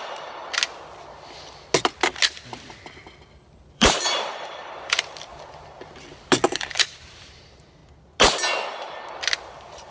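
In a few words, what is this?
pistol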